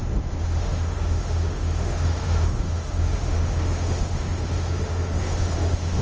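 Ferry's engine running steadily under way with a low drone, wind buffeting the microphone and water rushing past the hull over it.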